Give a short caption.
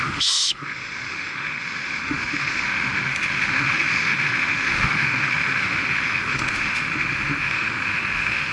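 Wind rushing over a bike-mounted camera's microphone and tyre noise on tarmac from a road bike ridden at about 20 to 26 mph.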